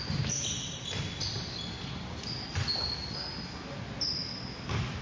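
Basketball game sounds in a large gym: the ball thudding on the floor and sneakers squeaking in short high chirps, with scattered knocks.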